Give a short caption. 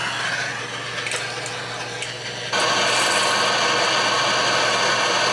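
Handheld MAP-gas torch burning with a steady hiss.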